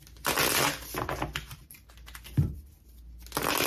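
Tarot cards being shuffled by hand: two loud bursts of dense papery riffling, one about half a second in and one near the end, with scattered card clicks and soft thumps on the table between.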